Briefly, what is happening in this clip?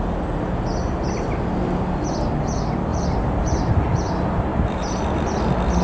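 Single-piston-engine Robin R3000 light aircraft flying overhead: a steady, even drone with no change in pitch.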